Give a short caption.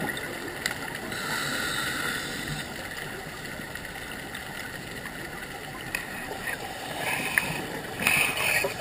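Scuba divers' exhaled air bubbling out of their regulators, heard muffled underwater through a camera housing: a low steady wash broken by gurgling rushes of bubbles a few times.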